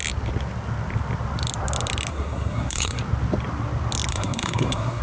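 Fishing reel's drag ratcheting in several short, irregular bursts as a hooked carp takes line, the longest run a little after four seconds in, over low wind rumble on the microphone.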